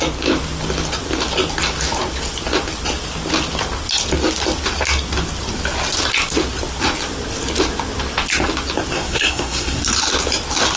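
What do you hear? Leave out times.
Close-miked chewing of crispy fried chicken and biryani rice, with sharp, irregular crunches of the fried coating.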